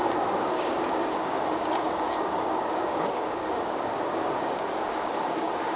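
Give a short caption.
Jet airliner engines at low taxi power, heard from a distance: a steady rumble with a faint high whine over it.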